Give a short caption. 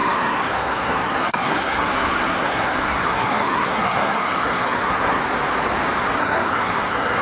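Steady road traffic noise from cars and a bus passing at a city intersection, an even rushing hiss with no single event standing out.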